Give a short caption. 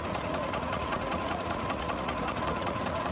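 Vintage stationary engines running with a rapid, even knocking beat. One drives a belt-driven grain mill.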